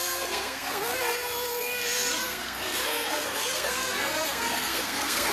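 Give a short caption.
Several nitro RC off-road cars racing, their small two-stroke glow engines whining high and revving up and down over one another.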